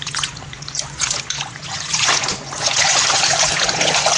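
Muddy water splashing and sloshing in a basin as a plastic toy truck is scrubbed by hand. It gets busier and louder about two seconds in.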